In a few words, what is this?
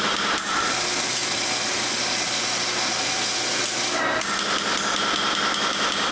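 power hammer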